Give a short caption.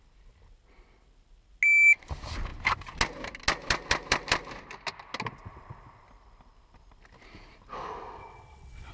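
A shot-timer beep.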